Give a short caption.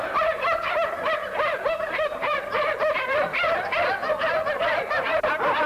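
Several young men laughing together, many voices overlapping without a break.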